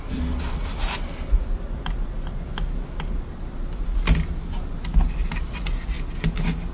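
Scattered small clicks and taps from hands and metal tweezers handling a plastic scale model on a cutting mat, with a few low, dull bumps.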